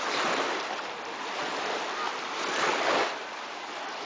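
Small lake waves breaking and washing over the shallows, the rush of water swelling twice and easing off in between.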